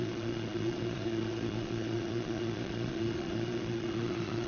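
A steady low electrical hum with a faint hiss, unchanging throughout.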